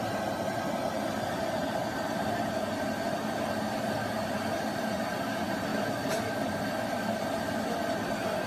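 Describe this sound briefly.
Steady roar of a commercial kitchen's gas burner flame and ventilation running under a pan of beyran.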